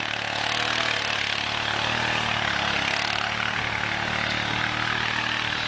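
ATV engine running steadily at low revs, with a steady hiss over it.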